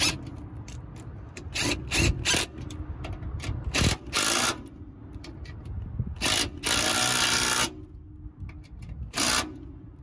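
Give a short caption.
Cordless power driver with a socket and extension running a nut down onto a new shock absorber's stud in short trigger bursts, about a dozen in all.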